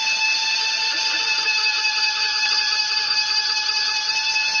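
A 3.5-inch hole saw, driven by an old 1/3 horsepower drill press, cutting into half-inch steel plate: a steady high whine of the teeth and motor on steel, with no change in pitch.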